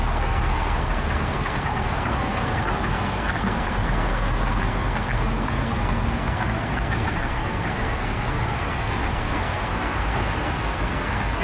ducks quacking, cars and busses humming by, people voices and footsteps.
recorded with H2n, 2CH, handheld, windscreen